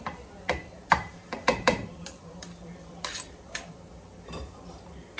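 Fork and spatula clicking and knocking against a frying pan and each other while rice noodles are tossed. The taps come irregularly, in a quick cluster in the first half.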